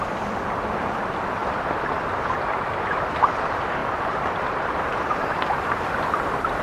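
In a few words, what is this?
water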